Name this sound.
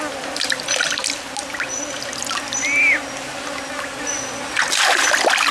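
water splashing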